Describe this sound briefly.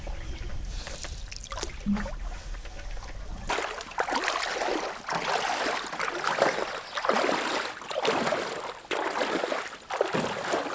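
Canoe paddle strokes in calm water, the blade dipping and water trickling off it, over a low rumble.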